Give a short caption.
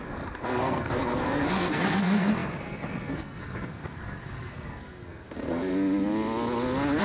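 Suzuki RM 125 two-stroke motocross engine breathing through a Pro Circuit exhaust, ridden hard.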